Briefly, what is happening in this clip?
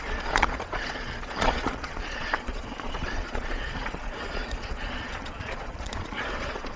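Mountain bike ridden over rough ground: wind buffeting the microphone under a steady rumble of tyre noise, with a few sharp knocks and rattles from the bike.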